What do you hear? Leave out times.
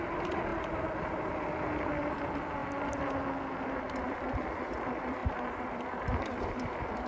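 Electric hub-motor whine from a dual-motor e-bike, slowly falling in pitch as the bike loses speed, over a steady rumble of wind and tyres on the road.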